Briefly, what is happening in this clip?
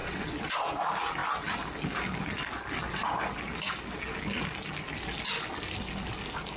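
A metal utensil stirring young jackfruit and shrimp in thick coconut cream in a metal wok: irregular scrapes and clinks against the pan with wet sloshing of the simmering sauce.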